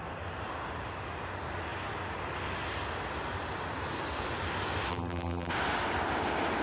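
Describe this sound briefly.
De Havilland Canada Dash 8-100 twin turboprop (Pratt & Whitney Canada PW120-series engines) rolling along the runway after landing, a steady propeller and engine hum.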